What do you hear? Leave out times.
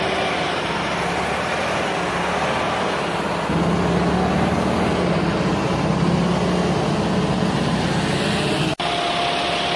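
Steady engine-like running noise, a low hum with wavering whine tones over it. It shifts abruptly a few times.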